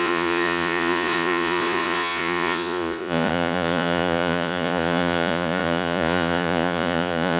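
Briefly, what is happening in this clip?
Metal lathe running with a steady whine while drilling and turning a steel buffer housing.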